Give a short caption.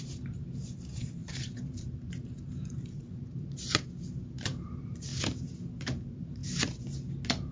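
Pokémon trading cards being flicked through by hand.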